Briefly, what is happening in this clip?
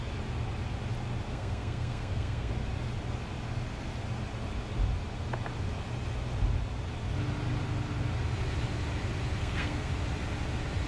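Steady low mechanical rumble.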